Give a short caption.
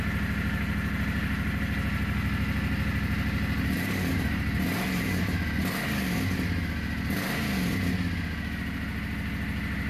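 Triumph Thunderbird Storm's parallel-twin engine idling on its standard exhaust at a cold first start.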